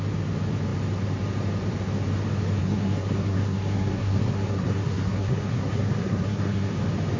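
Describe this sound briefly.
Apple washing and milling machinery running in a cider press house.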